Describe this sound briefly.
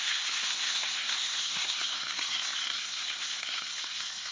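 Thick steak sizzling hard in a hot frying pan over a wood fire, a steady loud hiss of searing fat and juices that swells several times as the meat is moved and turned onto its edge.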